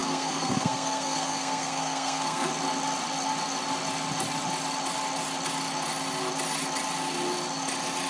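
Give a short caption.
Electric wood lathe running with a steady motor hum while a turning gouge scrapes and cuts a spinning block of wood.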